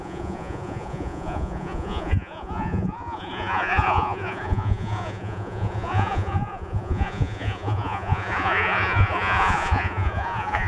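Several voices shouting outdoors, many short calls overlapping, over a rumble of wind on the microphone. The shouting thickens from about three seconds in and is busiest toward the end.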